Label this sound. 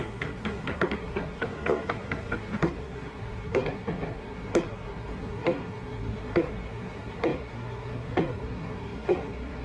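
mallet and chisel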